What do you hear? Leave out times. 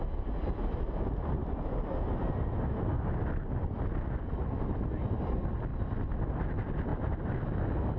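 Golf cart driving steadily: continuous motor and tyre noise mixed with wind buffeting the microphone, with a faint steady whine running through it.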